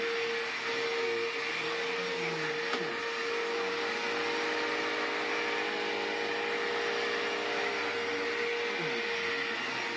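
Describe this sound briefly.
2005 Bissell PowerTrak Revolution upright vacuum cleaner running steadily over carpet after a repair. Its motor holds one steady whine throughout.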